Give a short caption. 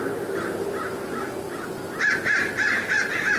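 A flock of crows mobbing a raptor, cawing alarm calls.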